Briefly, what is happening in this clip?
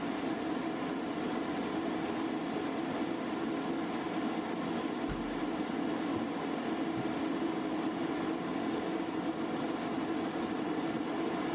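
Batter-coated jackfruit pieces frying in hot oil in a pan: a steady, even sizzle.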